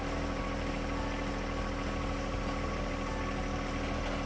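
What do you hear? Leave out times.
Diesel engine of a John Deere tractor with a backhoe running steadily at one even pitch while its hydraulics lower the stabilizer legs.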